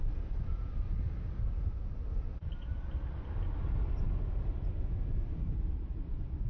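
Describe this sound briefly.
Gusty wind buffeting the microphone, the loudest thing throughout, over the distant running of an airliner's jet engines.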